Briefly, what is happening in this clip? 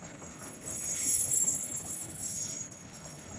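Freight train of autorack cars rolling past with a steady rumble.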